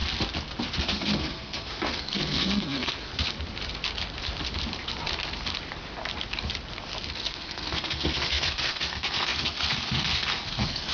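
Rough collie puppies scrabbling and wrestling on newspaper, the paper rustling and crinkling irregularly under their paws. There are a few short, low puppy grunts near the start and about two and a half seconds in.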